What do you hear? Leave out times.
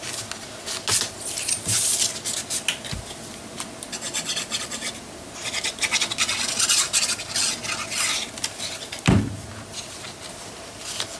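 Paper and cardstock being handled, slid and rubbed down on a cutting mat.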